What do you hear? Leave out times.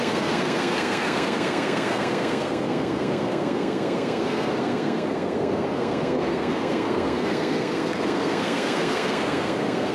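Pacific surf breaking and washing up the beach close by: a steady rushing of water that swells louder as each wave comes in, several times over.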